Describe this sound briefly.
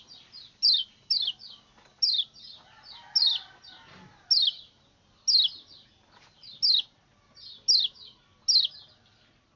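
Kecial (white-eye) calling.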